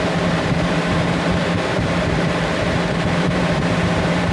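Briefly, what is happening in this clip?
2008 Galaxy box fan running.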